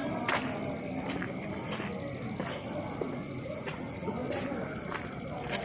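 Steady high-pitched insect chorus, with a few faint clicks and one sharp click about half a second in.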